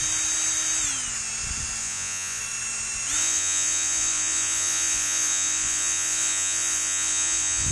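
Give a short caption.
Cordless drill spinning a 3D-printed mixing paddle in a cup of fiberglass resin thickened with micro balloons.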